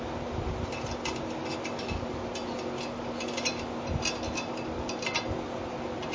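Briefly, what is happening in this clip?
Spoke wrench clicking and clinking against the steel spokes and nipples of a Yamaha YL-1 Twin Jet front wheel as spokes are tightened a little at a time to true the rim. The clicks come at irregular moments over a steady mechanical hum.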